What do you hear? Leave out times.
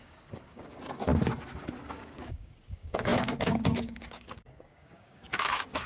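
A car tyre rolling over and crushing a run of objects. First come scattered sharp cracks and snaps, as from a small plastic toy truck breaking.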